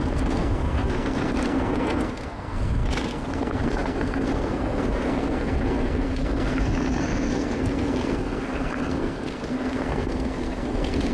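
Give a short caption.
Mountain bike riding fast down a packed-dirt trail: steady wind rush over the camera microphone mixed with tyre noise on the dirt.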